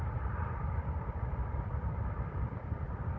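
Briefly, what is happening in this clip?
Steady low rumble of outdoor background noise, with no single event standing out.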